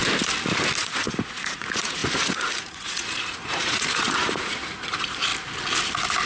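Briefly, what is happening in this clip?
Rustling and crinkling of red cloth fladry and their cord as the flag line is pulled off its reel and tied to a birch trunk, with gloved hands and clothing brushing.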